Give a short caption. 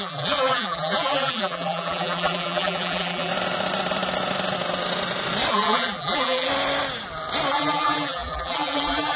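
RB nitro engine in a Thunder Tiger ST1 truggy running on a stand, being blipped in several bouts of quick revs, each rising and falling in pitch, with steady idling between. The engine is on its first start-up and not yet tuned.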